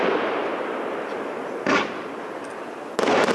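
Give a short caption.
Aerial firework shells bursting in a professional display.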